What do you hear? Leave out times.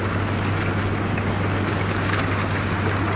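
A vessel's engine runs with a steady low hum while broken river ice floes scrape and crackle against the hull as it moves slowly through the ice.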